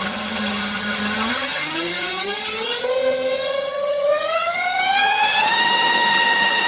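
Brushless inrunner RC motor (GoolRC 4082, 1900 kV) with a 7.5x5 propeller on a thrust stand, run up on a 5-cell lipo: a click as it starts, a low steady whine, then a whine that rises steadily in pitch as the throttle is opened, holding steady and high from about five and a half seconds in.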